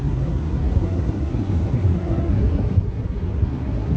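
Steady roar of rushing water from the Niagara River rapids and Horseshoe Falls, with wind buffeting the microphone and adding a heavy low rumble.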